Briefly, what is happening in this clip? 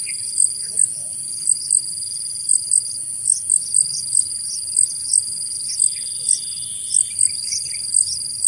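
Insects chirping in a steady high-pitched chorus.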